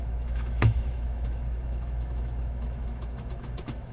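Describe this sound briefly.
Computer keyboard keys being typed one at a time.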